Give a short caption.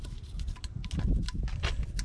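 A small brush scrubbing an alloy wheel, agitating wheel cleaner between the spokes and around the rim in quick, irregular scratchy strokes, with a low rumble underneath.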